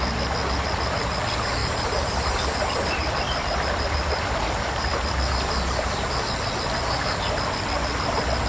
TaoMi River, 桃米里 埔里鎮 - Stream and Birds
Stream and Birds, Bird calls
Zoom H2n MS+XY